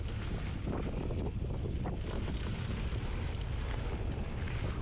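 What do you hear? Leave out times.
Mountain bike descending a dusty dirt and gravel trail at speed: wind buffeting the microphone over the tyres rolling on dirt, with frequent rattles and knocks from the bike over bumps.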